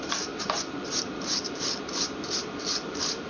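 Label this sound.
wire brush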